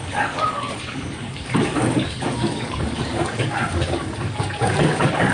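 Water from a garden hose splashing onto a pickup truck's wheel and wet concrete, with irregular rubbing and splashing as the truck is scrubbed by hand with a rag.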